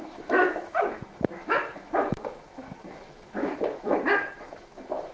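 Small dog barking in short, high yaps, about eight in a row with brief gaps, while play-fighting with a cat, with a few sharp knocks between the barks.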